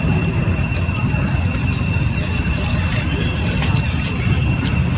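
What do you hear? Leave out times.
Outdoor background: a steady low rumble under a steady high-pitched whine, with faint scattered clicks and rustles.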